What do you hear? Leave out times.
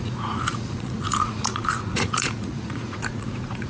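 A person chewing a mouthful of walnut pieces.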